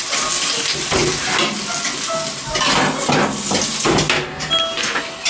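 Marinated lamb chops sizzling in olive oil on a hot metal baking tray, with several sharp knocks and clatters as the tray is handled and slid into the oven.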